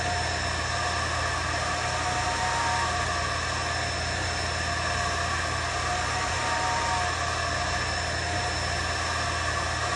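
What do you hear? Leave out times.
Atomstack A10 Pro laser engraver running: a steady whir of its fans and motors.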